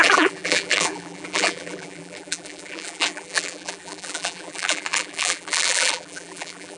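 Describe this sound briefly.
Irregular clicks, knocks and scrapes of a computer power supply's housing and its cables being handled and tugged while the top cover is worked at, still held fast by something.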